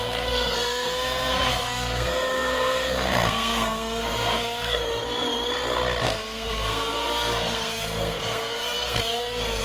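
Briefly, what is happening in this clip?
Align T-Rex 700 Nitro RC helicopter's two-stroke nitro engine and rotor running.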